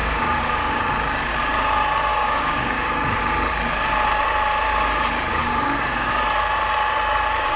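Random orbital polisher running steadily at low speed with a worn foam cutting pad on a car's painted door panel, spreading cutting polish: an even motor whine that holds one pitch throughout.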